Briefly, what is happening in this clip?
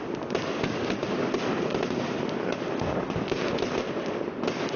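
Fireworks finale: a dense, continuous barrage of aerial shells bursting.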